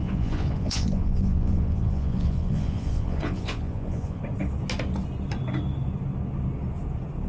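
Handling sounds on a sewing table: cloth being smoothed and spread, with a few light clicks and knocks as a ruler is set down on the fabric, over a steady low hum.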